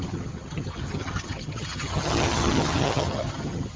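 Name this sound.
waves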